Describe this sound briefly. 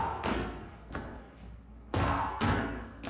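Kettlebell snatch jumps on a concrete garage floor.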